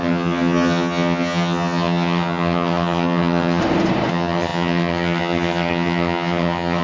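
Volvo FH 540 truck's diesel engine running steadily, a constant low drone with mechanical noise.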